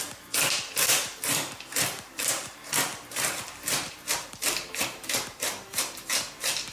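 A knife chopping whole hazelnuts on a cutting board: a run of sharp chops about two a second, quickening to about three a second in the second half.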